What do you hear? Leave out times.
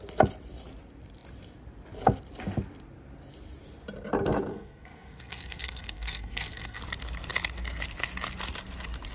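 A chef's knife knocking sharply a few times on a wooden cutting board.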